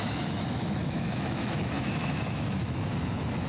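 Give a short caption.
Jet airliner engines at takeoff power through the takeoff roll and liftoff: a loud, steady noise that starts abruptly.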